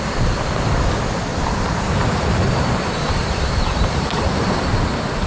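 Wind buffeting the microphone in an uneven low rumble, with a faint steady high-pitched tone behind it. A single sharp click about three and a half seconds in.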